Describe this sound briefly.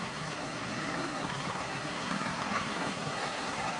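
AH-64 Apache attack helicopter lifting off and hovering low.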